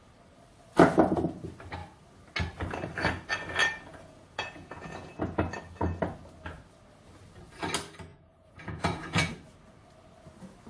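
Irregular metal clanks, knocks and rattles of a cut aluminium alloy wheel-rim section being handled and re-clamped in a steel bench vise. The loudest knock comes about a second in, with further bunches of clatter through the middle and a last pair of knocks near the end.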